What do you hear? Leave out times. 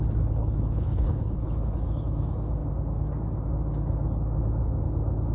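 Heavy truck's diesel engine running, heard from inside the cab while driving. The engine note dips briefly.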